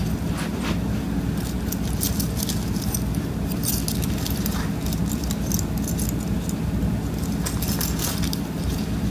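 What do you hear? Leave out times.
Steel chain of a homemade crampon clinking and rattling as it is handled, in scattered bursts of small metallic chinks.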